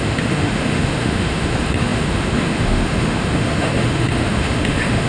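Two short thuds of a football being struck, about two and a half seconds apart, the second the louder, over faint outdoor hiss.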